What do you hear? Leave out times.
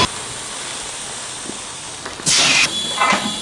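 Textile factory machinery running: a loud, dense, steady noise with several steady tones.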